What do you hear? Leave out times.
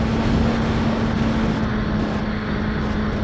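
Electric D2826-6 2200kv outrunner motor and 8x6 propeller of a Bixler 1.1 foam RC plane in cruising flight: a steady hum whose pitch sinks slightly a couple of times, over a heavy rush of wind.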